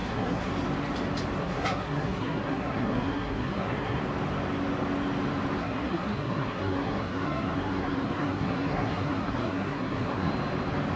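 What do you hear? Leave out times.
Heavy diesel engines of an excavator and a dump truck running steadily at an even pitch while the excavator loads the truck.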